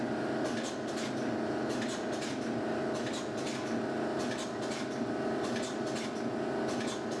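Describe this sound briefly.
Multi-lane vertical stick-bag filling and sealing machine running: rapid, repeated metallic clacking from the sealing and cutting mechanism over a steady motor hum.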